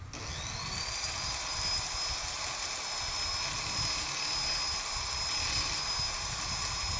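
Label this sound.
electric drill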